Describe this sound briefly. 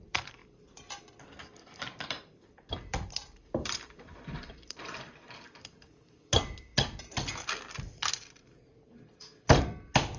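Walnuts being cracked with a small hammer on a wooden board.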